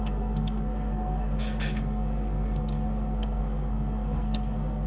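Scattered clicks from a computer mouse and keyboard, with a short scraping burst about one and a half seconds in, over a steady low electrical hum.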